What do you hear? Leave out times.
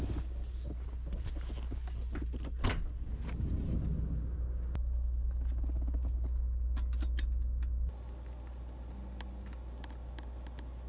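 Handling sounds of making hot cocoa on a small camp stove: clicks, knocks and scraping.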